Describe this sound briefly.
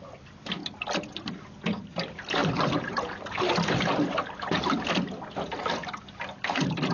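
Water splashing and sloshing at the side of a small boat in uneven, repeated splashes, while a hooked squid is worked to the surface.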